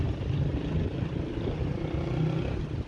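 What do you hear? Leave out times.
Bicycle riding on a paved path: steady rough rumble of wind buffeting the handlebar-mounted microphone and the tyres rolling over paving, with faint voices of passers-by.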